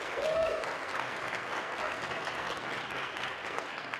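Audience applauding, a dense steady clapping that eases off near the end, with one brief voice sound rising above it about half a second in.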